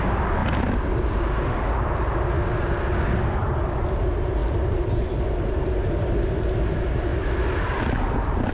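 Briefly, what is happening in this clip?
Steady wind rumble on a bike-mounted camera's microphone, mixed with road noise as the bicycle rides along, and motor traffic passing. A few short knocks, likely bumps in the road, come at intervals.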